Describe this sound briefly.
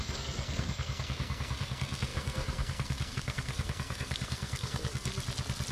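Fish and greens sizzling as they fry in oil in a pan.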